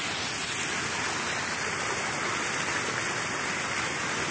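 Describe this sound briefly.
Fast-flowing floodwater rushing and churning in white-water rapids, a steady, unbroken noise of water.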